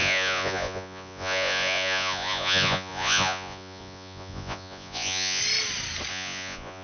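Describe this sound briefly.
Power drill boring into OSB roof sheathing in three bursts, its motor whine rising and falling.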